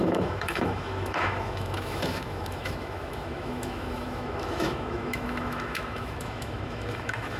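Handling knocks and clicks as an opened DVD player's sheet-metal case is tilted up and an RCA plug is pushed into a jack on its rear panel. The loudest knocks come right at the start, then single clicks every second or so, over a faint steady low hum.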